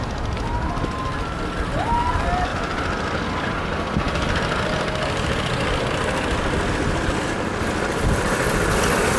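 Go-kart engines running steadily, getting louder near the end as the karts come closer.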